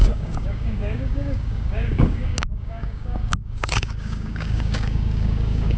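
Indistinct voices of people talking a little way off, over a steady low outdoor rumble, with two sharp clicks a little under a second apart near the middle.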